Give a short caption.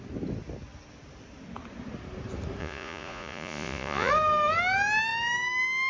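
Fire engine approaching on a wet road, tyres hissing.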